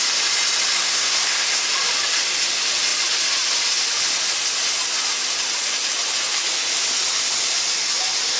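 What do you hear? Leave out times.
Steady hiss of assist gas jetting from a laser cutting head's nozzle as it cuts sheet metal.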